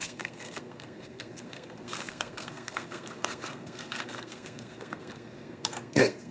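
Paper banknotes rustling as they are counted by hand and slid into a clear plastic zipper sleeve of a cash binder, with soft crinkling of the plastic. Near the end, a short sound from the throat.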